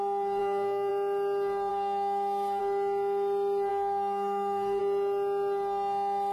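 Haas VF-2SS CNC mill's spindle at 12,000 RPM driving a Korloy Pro-X indexable mill through an aluminium block. It makes a loud, steady singing whine with a strong pitch and a ladder of overtones, holding unchanged through a heavy cut of about half an inch depth at around 43% spindle load.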